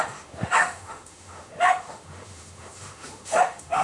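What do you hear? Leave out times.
Dogs barking repeatedly, in quick runs of short, sharp barks separated by brief pauses.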